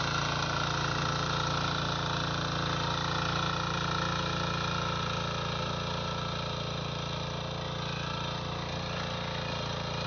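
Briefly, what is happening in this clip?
Shrachi walk-behind power weeder's small engine running steadily under load while its rotary tines till soil between crop rows.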